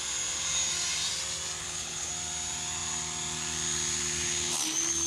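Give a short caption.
Align T-Rex 550 electric radio-controlled helicopter flying aerobatics. Its rotor whir and motor whine sweep up and down in pitch as it swoops and passes, over a steady high whine.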